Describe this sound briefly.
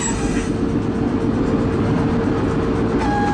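Tosaden streetcar running, heard from inside the car.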